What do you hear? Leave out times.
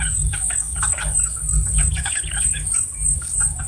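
Yellow bittern chicks calling from the nest as they beg to be fed: a rapid, clicking chatter. A steady, high-pitched pulsing buzz runs behind it.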